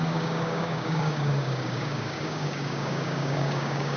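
Vehicle engine running steadily with a low hum that dips slightly in pitch about two seconds in, over a steady wash of noise as traffic moves through floodwater.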